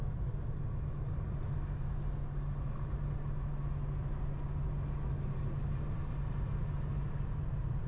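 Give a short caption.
An RV driving on the road: steady low engine and road rumble with a constant low drone.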